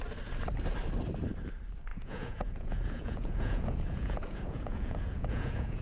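Mountain bike running fast down a dirt trail: a steady rush of wind on the microphone and tyre noise, with a stream of sharp rattles and clicks from the bike over the bumps.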